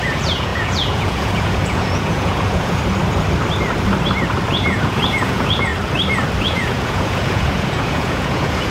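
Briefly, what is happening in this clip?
A bird singing phrases of quick, downslurred whistled notes.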